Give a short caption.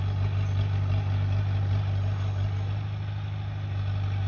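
Diesel engine of a small Komatsu crawler bulldozer running steadily as it pushes soil and rocks with its blade.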